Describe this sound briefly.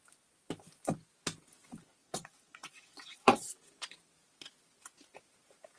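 Glue stick and paper being handled on a table: a scatter of soft taps and clicks as the stick is used, capped and put down.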